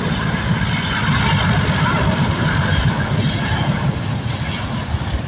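Beechcraft V35B Bonanza's piston engine and propeller running at low power as the plane rolls out along the runway after landing. The sound swells over the first couple of seconds, then fades as the plane slows and moves away.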